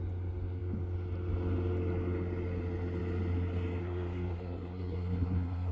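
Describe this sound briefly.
Outboard boat motor running at a steady speed: a constant low drone with steady tones above it.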